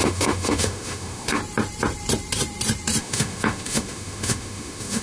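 Kitchen knife chopping a leek on a wooden cutting board: quick, even knocks about four a second, a short break about half a second in, then more chops that grow sparser and stop near the end.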